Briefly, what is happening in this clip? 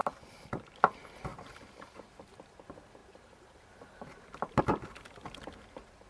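Sandpaper rubbed by hand over a small wooden pendant, in two spells.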